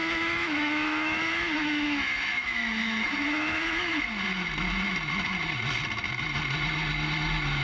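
Suzuki Hayabusa inline-four motorcycle engine in a rallycross crossbuggy, heard from the cockpit under racing load. Engine speed holds high with a few abrupt steps for the first half, then falls and wavers at lower revs before climbing again near the end, with a steady high whine over it.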